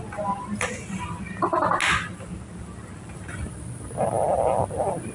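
Small clicks and taps from a baby monkey's hands and body moving on a plastic play mat, with a soft rustle later; the sharpest click comes about one and a half seconds in.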